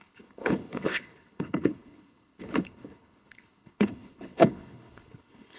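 A series of sharp hard-plastic clicks and knocks as drone batteries are handled and slotted into their charging hub, the loudest two near the end.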